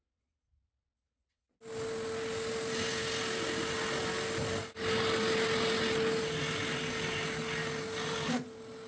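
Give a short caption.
Cordless drill driving a carbide-tipped hole saw through a laminated board, cutting two holes.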